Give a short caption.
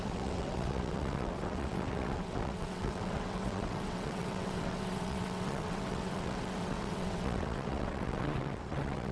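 Camera drone's motors running with a steady hum, wind rushing over the microphone.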